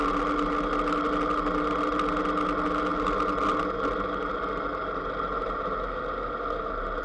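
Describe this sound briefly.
Vehicle engine running while driving along a road, with road and wind noise.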